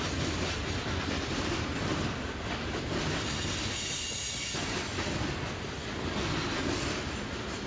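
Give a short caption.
Freight cars rolling past close by.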